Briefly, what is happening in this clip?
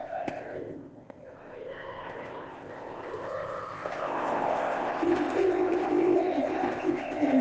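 Players and spectators cheering and shouting at a pesäpallo game.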